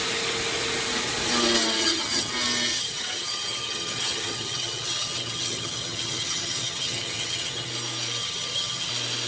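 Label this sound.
diamond cutter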